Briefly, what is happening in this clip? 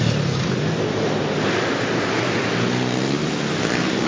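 Several pit bike engines revving, their pitch sweeping up and down over and over as the small dirt bikes accelerate and back off, the sounds of more than one bike overlapping inside a hall.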